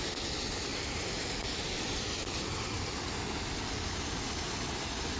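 Fountain jets spraying and splashing into a pool: a steady rushing hiss of water, with a few faint ticks in the first half.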